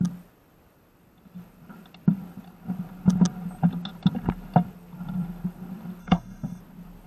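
Irregular knocks and rattles from bicycles being walked over a rough dirt path, over a steady low hum.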